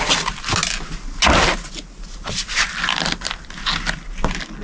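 Paper rustling and crackling as loose papers and booklets are handled and leafed through, in irregular short rustles with a sharper one about one and a half seconds in.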